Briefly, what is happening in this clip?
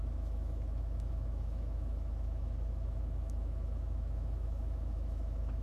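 Steady low rumble inside a car's cabin, picked up by a phone's microphone.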